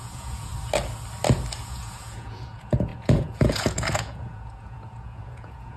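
Plastic treat-dispensing ball knocking and clattering on a hard floor as a cat bats it for its food: two knocks about half a second in, then a quick cluster of knocks about two and a half to three and a half seconds in.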